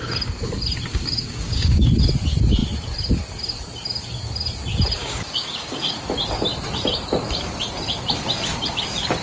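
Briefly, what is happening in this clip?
Chicks peeping: many short, high cheeps.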